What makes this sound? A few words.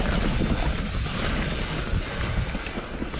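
mountain bike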